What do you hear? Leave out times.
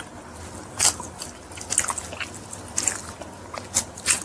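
Close-up mouth sounds of a person biting and chewing chicken wings, with scattered sharp clicks of bites and chewing.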